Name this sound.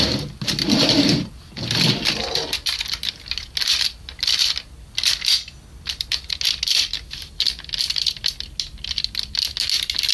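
plastic toy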